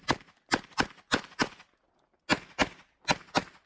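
Glock 34 9mm pistol fired rapidly in double taps: ten shots in five pairs, each pair about a quarter second apart, with a pause of just under a second after the sixth shot.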